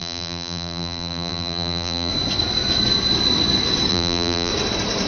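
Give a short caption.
Class 75 (Stadler FLIRT) electric multiple unit passing close by.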